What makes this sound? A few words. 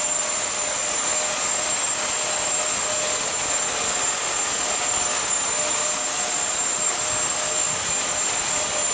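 ducted fan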